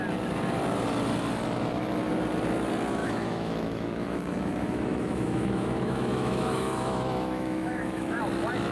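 Vintage racing go-karts with flathead four-stroke engines running at speed around the track, several engine notes overlapping in a steady drone.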